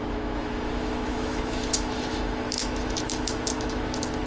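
Dice being shaken and rolled: a quick irregular run of small sharp clicks in the second half, over a steady electrical hum.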